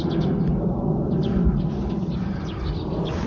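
Small birds chirping in scattered short calls, over a low, steady rumble.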